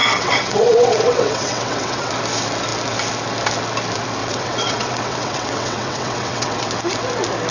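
Fried rice with mushrooms sizzling on a hot steel teppanyaki griddle, with two metal spatulas scraping and clicking against the plate as the rice is chopped and turned. The clicks come in many short, irregular taps.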